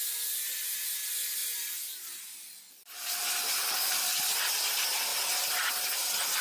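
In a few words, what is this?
power tools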